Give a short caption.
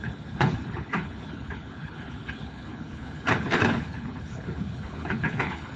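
Crawler excavators' diesel engines running with a steady low rumble while digging, broken by several sharp clanks of buckets and tracks on earth and stone.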